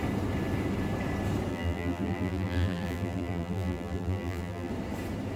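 Steady low hum of refrigerated glass-door display coolers running, with a thin high whine over it and a few faint ticks around the middle.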